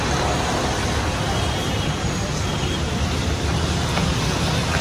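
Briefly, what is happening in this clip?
Steady street ambience dominated by a continuous low rumble of road traffic, with no single event standing out.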